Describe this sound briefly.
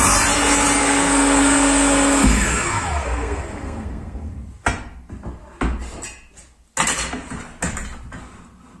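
Table saw running through a cut in a small wooden board, its motor pitch dipping slightly under the load.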